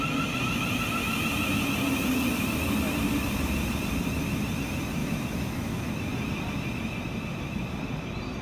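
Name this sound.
electric train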